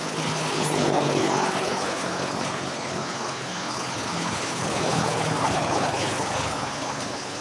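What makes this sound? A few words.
vehicle engine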